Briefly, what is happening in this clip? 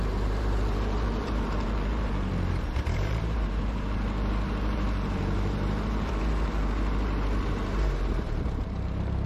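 Ford 8N tractor's four-cylinder gasoline engine running steadily while pulling a V-plow through the soil to cut a furrow.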